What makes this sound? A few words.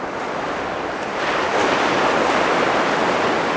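ocean surf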